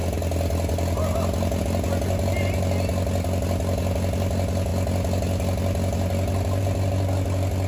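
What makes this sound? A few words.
tractor engine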